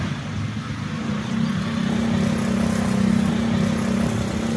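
An engine running steadily, swelling slightly and easing off, with a short sharp burst of noise near the end.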